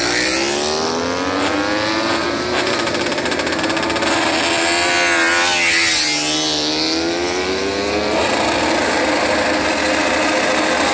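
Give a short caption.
MotoGP four-cylinder race motorcycles doing practice starts: an engine held at steady high revs.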